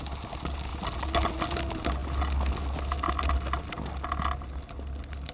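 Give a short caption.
Small child's bicycle being pushed along, rattling and clicking as it rolls, with a steady low rumble underneath, heard from a camera fixed to its handlebar.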